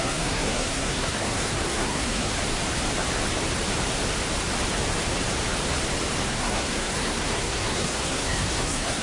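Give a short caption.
Steady, unchanging hiss of pink noise: the masking noise bed of a subliminal affirmation recording.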